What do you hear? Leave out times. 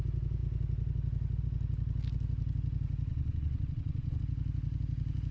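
KTM adventure motorcycle engine idling, a steady unchanging low hum throughout.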